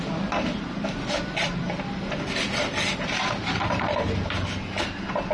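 Metal parts of a Yamaha 40 hp outboard's recoil starter clinking and scraping as the pulley is worked by hand into its housing over the rewound spring: irregular small clicks and rubs, with a louder cluster of clinks near the end.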